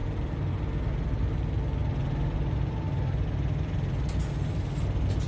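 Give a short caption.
Semi truck's diesel engine idling.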